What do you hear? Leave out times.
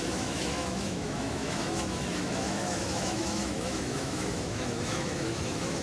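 A pack of sprintcars racing on a dirt oval. Their V8 engines run loud and continuous, and their pitches waver up and down as the cars go by.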